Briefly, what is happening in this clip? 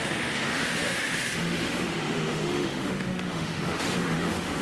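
Several racing ATV (quad) engines revving and rising and falling in pitch as the machines race around a motocross track.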